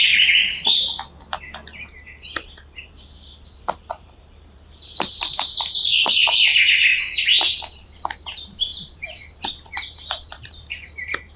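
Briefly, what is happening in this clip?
Birdsong.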